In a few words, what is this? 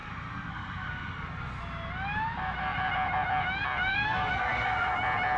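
siren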